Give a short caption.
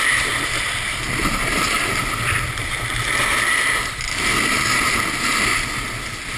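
Snowboard riding downhill: wind rushing over the camera microphone with a low rumble, mixed with the board's edge hissing and scraping over packed snow.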